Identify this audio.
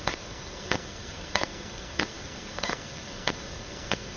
ems Smartphone
Electromagnetic waves of a smartphone recorded with a pickup.
smartphone, technology, electromagnetic-waves